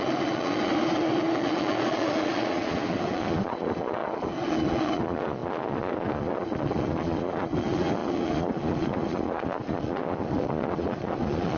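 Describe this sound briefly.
Boeing 747-400 jet engines running as the airliner rolls along the runway, a steady whine with several held tones.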